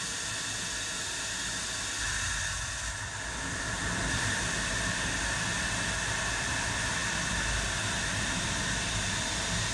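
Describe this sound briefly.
eX-F80 Plus 8 kW fiber laser cutting 25 mm aluminium plate: a loud, steady hiss of high-pressure nitrogen assist gas blasting through the cut.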